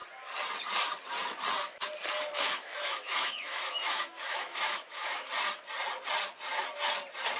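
A saw cutting with steady back-and-forth strokes, about two to three a second: a rasping "khar khar khar" from building work.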